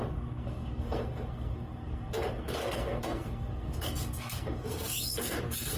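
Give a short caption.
Plastic bug deflector visor being handled and pressed against the front edge of a car hood.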